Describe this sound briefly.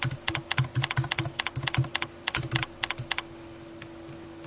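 Computer keyboard typing in quick bursts, with single key taps in the pauses between them, over a steady low hum.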